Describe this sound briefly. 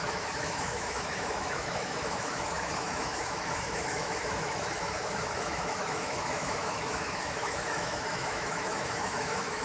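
A waterfall pouring over wide rock ledges into a pool: a steady, even rush of falling water with a constant high hiss on top.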